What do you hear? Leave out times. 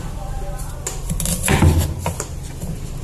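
Kitchen knife cutting a shallot on a round wooden chopping board: irregular sharp taps of the blade on the wood, a few much louder than the rest.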